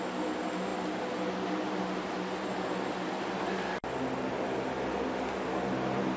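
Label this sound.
machine hum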